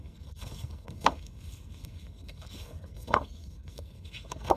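Sheets of colouring paper being handled and turned over, with a few short, sharp paper snaps.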